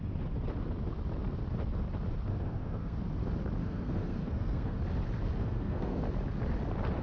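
Wind rumbling on the microphone of a moving vehicle, a steady, loud, low rumble over road noise.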